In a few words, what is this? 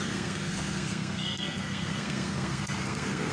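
vehicle engine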